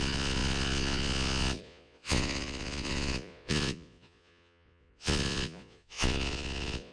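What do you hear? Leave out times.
British Browning Mark II .303 aircraft machine gun firing full-auto.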